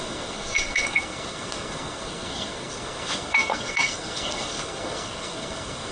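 A few light, glassy clinks of hard objects knocked together: two about a second in and three more between three and a half and four seconds in, each with a short ring, over a faint steady background.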